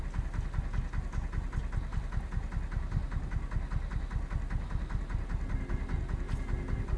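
Small boat's motor running slowly at low throttle, a steady rapid low pulsing. A higher steady hum joins about five and a half seconds in.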